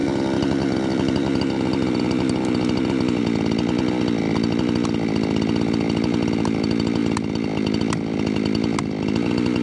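Chainsaw idling on the ground, a steady engine note, while an axe strikes the felling wedges in the back cut of a tree being felled: three sharp hits near the end, less than a second apart.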